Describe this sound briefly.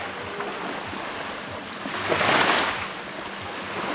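Small waves washing onto a sandy shore.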